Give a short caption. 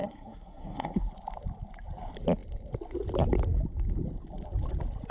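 Water gurgling and sloshing as heard from an underwater camera while swimmers kick past, in irregular muffled surges with scattered small knocks.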